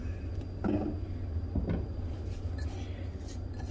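A quiet kitchen with a few faint clicks and scrapes of small handling, one click a little under two seconds in; a single short spoken word about a second in.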